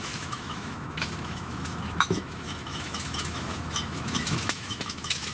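Dry twigs cracking and wooden sticks knocking, with leaves rustling, as branches are tossed aside and a long wooden pole is carried and laid down on the forest floor. Irregular sharp cracks and knocks, a few clearly louder than the rest.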